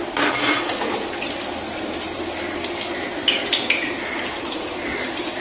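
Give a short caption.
Kitchen clatter as whole spices and dried red chillies are tipped from a plate into a small frying pan of hot oil on a gas burner.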